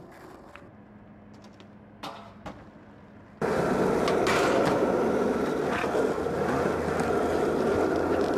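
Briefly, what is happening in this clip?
Skateboard wheels rolling on concrete, with many sharp clacks of the board striking the ground as tricks are popped and landed.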